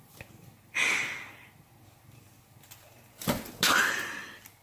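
Wire basket rattling and scraping on a granite countertop as a cat scrambles out of it: a softer rustle about a second in, then two sharp clatters near the end, the second the loudest.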